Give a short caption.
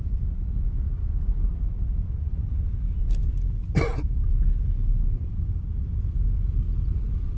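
Low, steady rumble of dense, crawling motorbike and car traffic in a jam.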